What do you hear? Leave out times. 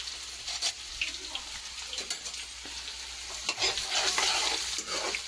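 Cut cauliflower frying in hot oil, with a steady sizzle and the short clicks and scrapes of a spatula stirring it in the pan.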